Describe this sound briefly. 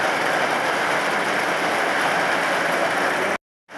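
Heavy rain pouring onto a wet street.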